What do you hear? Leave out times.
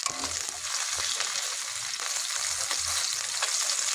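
Turmeric-rubbed rohu fish pieces frying in hot oil in a kadai: a steady sizzle with frequent crackling pops of spattering oil.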